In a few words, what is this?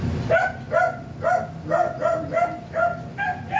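dog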